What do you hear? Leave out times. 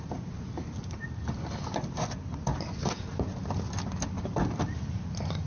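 Flat-blade screwdriver prying plastic push-pin retainers out of a plastic wheel-well liner: scattered scraping and small clicks.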